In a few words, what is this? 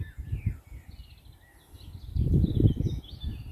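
birds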